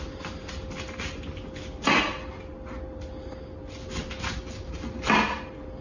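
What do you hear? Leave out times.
Kitchen knife cutting through a raw head of cauliflower on a wooden cutting board.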